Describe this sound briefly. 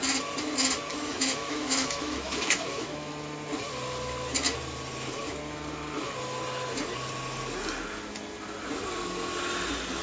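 A 3D printer at work.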